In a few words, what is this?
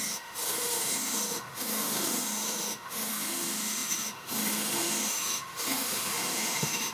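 wood lathe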